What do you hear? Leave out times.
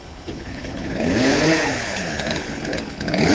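A small motor running.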